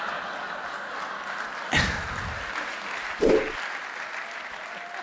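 Audience applauding and laughing, the sound slowly dying away toward the end, with two short sharp sounds about one and a half and three and a half seconds in, the second the loudest.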